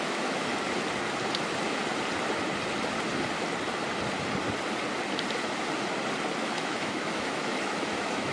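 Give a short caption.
Shallow stream running over small rapids: a steady rush of water.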